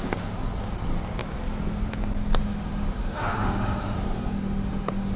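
Street traffic: a vehicle engine's steady hum, with a brief hiss about three seconds in and a few sharp ticks.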